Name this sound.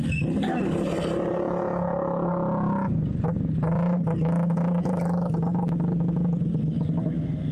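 vehicle engine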